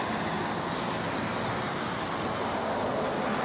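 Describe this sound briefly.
Steady road traffic noise.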